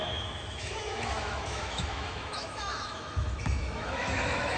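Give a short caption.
Volleyball rally in a gymnasium: repeated sharp smacks of hands and arms hitting the ball, with players calling out between hits, echoing in the large hall.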